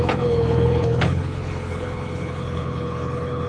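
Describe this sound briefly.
JCB 3DX backhoe loader's diesel engine running under digging load, with a steady hydraulic whine over it and several sharp metallic clanks from the working backhoe arm and bucket.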